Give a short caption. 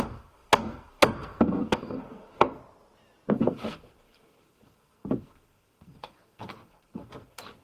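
A hammer striking the wooden porch deck boards.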